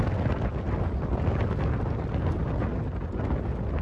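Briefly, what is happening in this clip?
Wind buffeting the microphone from a moving vehicle on a dirt road, over the steady low rumble of the vehicle and its tyres on the gravel.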